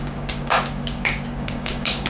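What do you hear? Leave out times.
Hands clapping and slapping against each other in a fast two-person clapping game.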